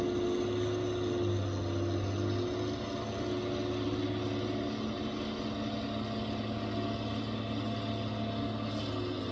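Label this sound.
heavy machinery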